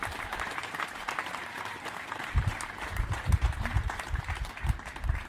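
Wedding guests applauding, a dense patter of many hands clapping. From about the middle on, low rumbling thumps come in under the clapping, like wind buffeting the microphone.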